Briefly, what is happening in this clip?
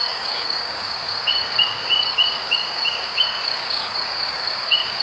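Steady, high-pitched, rapidly pulsing stridulation of insects such as crickets.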